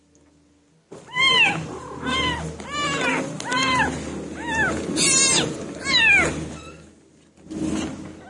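Young kittens mewing: after a short silence, a quick run of high mews that rise and fall in pitch, about two a second, then a pause and two more mews near the end.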